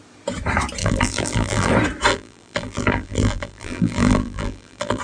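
A utensil scraping and rubbing against the bottom of a stainless steel pot in irregular strokes, working loose pasta that has stuck to the base, starting about half a second in with two short pauses.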